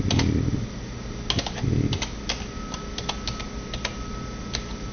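Computer keyboard being typed on: irregular runs of key clicks, with low muffled bumps near the start and about two seconds in.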